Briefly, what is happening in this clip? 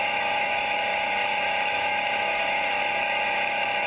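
Suzuki DL650 V-Strom's 645 cc V-twin engine running at steady cruising speed, heard from right beside the engine with wind and road noise. Its note eases slightly lower over the stretch.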